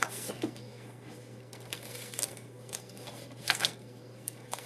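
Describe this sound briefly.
Packing tape on a large cardboard box being slit and worked open with a blade: scattered crackles, scrapes and clicks of tape and cardboard.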